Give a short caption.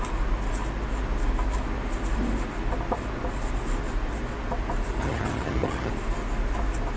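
Whiteboard marker writing on a whiteboard: faint, irregular scratchy strokes of the felt tip.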